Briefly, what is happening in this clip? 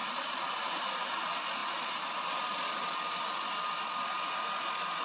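DHC-3T Turbo Otter's Pratt & Whitney PT6A turboprop running steadily at taxi power: an even turbine hiss with a steady high-pitched whine on top.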